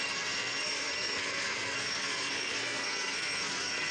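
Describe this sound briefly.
Leaf blower running steadily: a continuous rushing of air with a high, steady whine.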